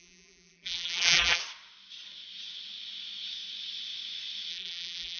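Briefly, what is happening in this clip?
Compressed air hissing from an air chuck pressed into a port of a resealed power steering box under an air leak test.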